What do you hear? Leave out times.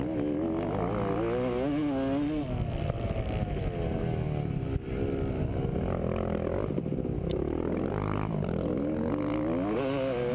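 Dirt bike engine revving up and dropping off over and over as it is ridden hard around a motocross track.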